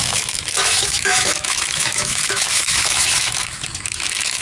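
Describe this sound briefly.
Plastic Maggi instant-noodle packets crinkling and tearing as they are handled and opened, in long stretches of dense crackle.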